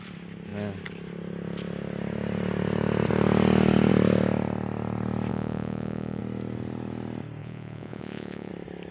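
A motor vehicle passing on the road: its engine hum grows louder to a peak about halfway through, then fades away.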